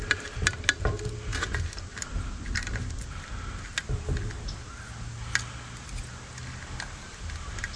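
Close handling noise of parts being worked by hand at an e-bike's down tube: irregular clicks and taps, thickest in the first two seconds and again about four seconds in, over a steady low hum.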